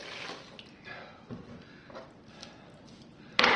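Clear plastic wrap crinkling as it is pulled over and pressed around the mouth of a glass jar, in a longer rustle and then several short bursts. A sharp knock comes near the end.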